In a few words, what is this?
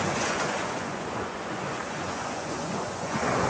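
sea waves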